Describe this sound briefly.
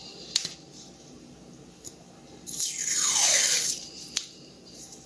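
Hands handling tape and wire while insulating a wire joint: scattered small clicks and rustles.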